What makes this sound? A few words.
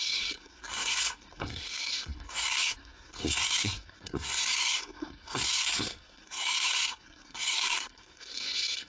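barn owl chick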